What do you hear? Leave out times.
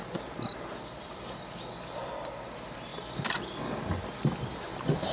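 Camera shutters clicking.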